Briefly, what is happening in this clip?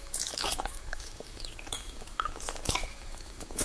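Close-up chewing and biting of sesame-coated glutinous rice cakes (mochi), a dense run of sharp mouth clicks and crunches.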